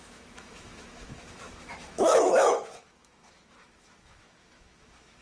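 A dog at play gives one loud bark about two seconds in, lasting about half a second.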